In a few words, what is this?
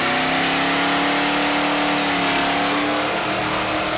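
truck engine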